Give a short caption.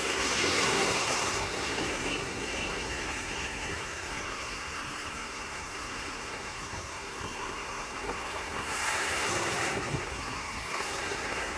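A 350 small block Chevy V8 in a bus, running steadily at idle, heard from inside the bus.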